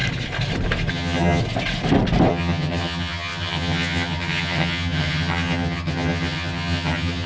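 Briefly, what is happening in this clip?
Wheelbarrow being pushed across a lawn: a continuous rumbling rattle from the wheel and tray.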